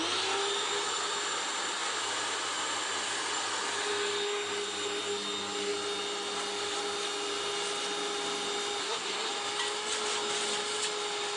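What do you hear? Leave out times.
Portable shop vacuum switched on, its motor spinning up to a steady whine while the hose sucks dirt from around the small-engine stator.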